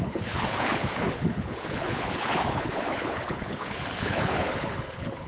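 Wind buffeting the microphone outdoors: a loud, rushing, rumbling noise that cuts in abruptly just after the start and carries on unevenly.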